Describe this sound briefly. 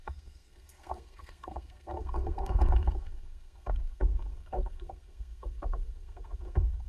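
Handling noise aboard a fishing kayak: scattered clicks and knocks from rod, reel and hull over a steady low rumble.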